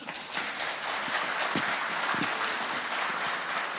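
Audience applause: a steady patter of many hands clapping, with two footfalls on the stage about two seconds in.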